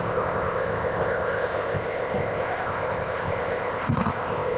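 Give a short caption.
McCormick MC105 tractor's diesel engine running steadily as it pulls a hay tedder through the field.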